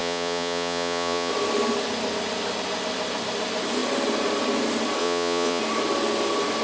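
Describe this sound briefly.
A steel cutlass blade is rubbed by hand along a flat board in quick, even back-and-forth strokes.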